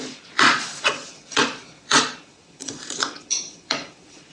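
Metal spoon knocking and scraping against a skillet while scooping filling out of it: a series of sharp clinks about half a second apart, each with a short ring, growing fainter and sparser near the end.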